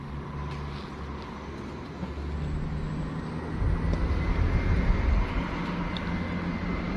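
Electric tram-train running on the track: a steady low rumble with a faint high whine. It grows louder about three and a half seconds in as the train comes closer, and the whine rises slightly.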